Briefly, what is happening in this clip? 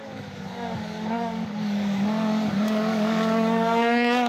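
Audi Sport Quattro S1 Group B rally car's turbocharged five-cylinder engine revving hard on several passes, its pitch climbing through each gear and dropping at each shift.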